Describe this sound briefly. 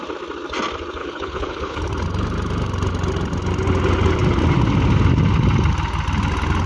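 New Holland TT55 tractor's diesel engine running under load, revving up in several louder spells as the tractor strains to pull itself free of deep paddy-field mud.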